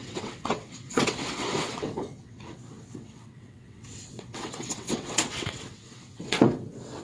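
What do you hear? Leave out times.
Nylon shotgun scabbard being handled: fabric rustling and swishing in several stretches, with light clicks and jingles from the sling's metal clips.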